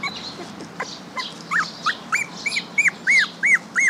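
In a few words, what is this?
puppy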